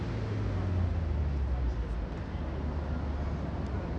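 Outdoor urban background during a small-sided football game: a steady low rumble with indistinct, distant voices of players on the court. A faint high whine sounds through the middle.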